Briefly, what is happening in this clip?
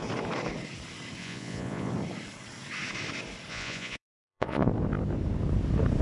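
Strong wind buffeting the phone's microphone.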